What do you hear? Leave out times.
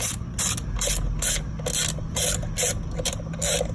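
Hand socket ratchet wrench working a bolt.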